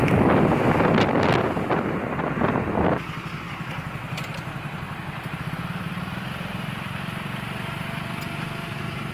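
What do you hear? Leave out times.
Wind rushing over the microphone and road traffic noise while travelling in a moving vehicle, rising and falling in gusts.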